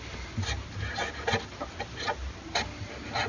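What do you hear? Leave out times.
White marker drawing on a dark wooden counter panel: faint, irregular short scratching strokes and taps of the tip on the wood.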